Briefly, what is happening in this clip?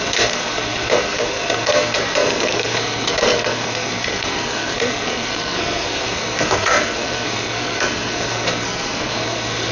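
Rotor parts and plastic buckets being handled and seated in a Hettich Rotofix 32A centrifuge.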